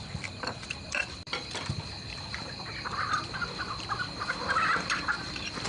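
Cutlery clinking on plates during a meal, with one sharp clink about a second in, then a run of short clucking calls from about three seconds in.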